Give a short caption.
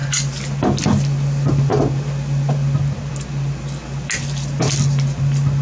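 Small metal clicks and clinks of a screwdriver working the front screws of a graphics card during reassembly.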